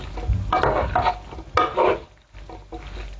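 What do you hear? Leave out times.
Cooked white beans, onions and oil being stirred together in a baking tray: wet stirring noise in separate bursts with short pauses between, and a few sharp clicks.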